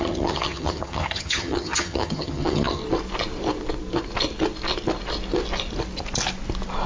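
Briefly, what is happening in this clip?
Close-miked eating sounds.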